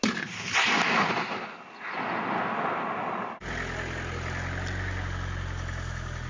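A single hunting rifle shot about half a second in, cracking loudly and rolling away in a long echo. From about three and a half seconds in, a vehicle engine runs with a steady low drone.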